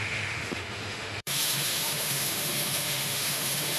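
Tap water running steadily into a stainless-steel sink as crabs are rinsed and scrubbed by hand under the stream. It starts at a sudden cut about one and a half seconds in, after a quieter steady noise.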